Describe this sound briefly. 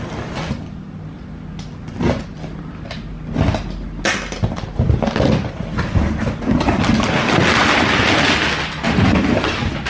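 Trainer boxes and their packaging being handled: scattered knocks and thuds.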